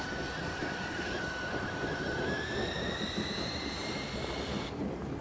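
LMS Black Five 4-6-0 steam locomotive running away along the track, a steady rumble of the engine and its wheels on the rails. A thin high squeal sits over the rumble and steps up slightly in pitch about two seconds in. The sound turns duller near the end.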